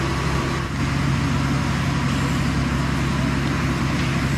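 A steady low engine hum under an even hiss, with a brief dip about a second in.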